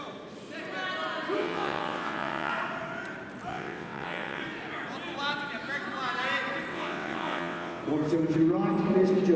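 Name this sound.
voices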